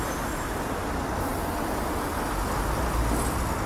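Steady city street traffic noise with a low engine rumble.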